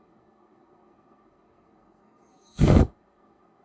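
A single short exhale, a rush of air lasting about half a second near three seconds in that swells and then cuts off; the rest is near silence.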